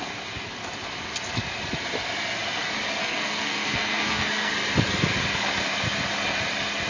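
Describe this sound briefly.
Car engine idling steadily, with a few short knocks.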